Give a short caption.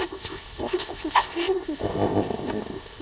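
Young golden retriever puppies making faint squeaks and grunts, one after another.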